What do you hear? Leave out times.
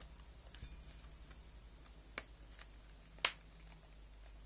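Light plastic clicks and taps from hands working a HyperX Cloud Alpha headset's headband slider and lock parts.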